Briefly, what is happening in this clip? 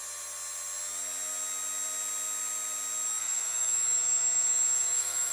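Electric motor spinning a homemade ducted fan, made from the rotor of a 12 V cooling fan, at full speed with a steady whine of several pitched tones.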